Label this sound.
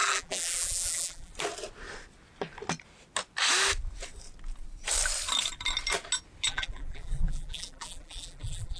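drill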